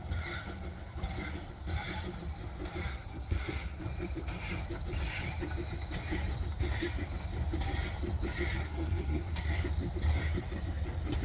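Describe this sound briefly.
1887 Krauss steam tram locomotive working under steam.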